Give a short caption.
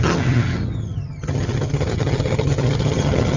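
Supercharged V8 Pro Mod drag car engines running loudly.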